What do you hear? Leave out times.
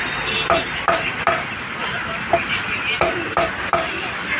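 Meat cleaver chopping pork into chunks on a round wooden chopping block: a long run of sharp knocks, mostly in quick groups of two to four with short pauses between.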